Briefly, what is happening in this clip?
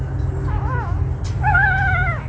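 A young animal whimpering.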